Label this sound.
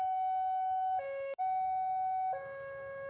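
crossing alarm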